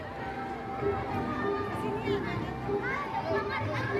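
Several voices talking at once, children among them, with no single clear speaker standing out.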